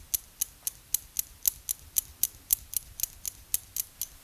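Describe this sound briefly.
Barber's hair-cutting shears snipped open and shut close to a microphone.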